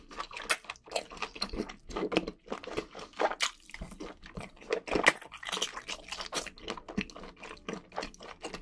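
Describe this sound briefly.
Close-miked eating sounds of spicy scallops and octopus: wet chewing, lip smacks and slurps.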